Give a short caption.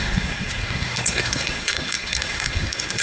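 Walnut shells cracking and snapping as they are broken open and picked apart by hand, with shell pieces clicking into a metal bowl: a string of sharp, separate cracks.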